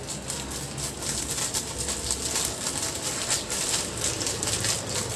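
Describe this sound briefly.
Thin plastic fruiting bag crinkling and rustling in the hand as grain spawn is spooned into it with a metal spoon, a run of small crackles and clicks over a steady low hum.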